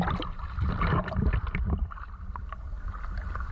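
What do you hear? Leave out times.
Water heard through a submerged camera.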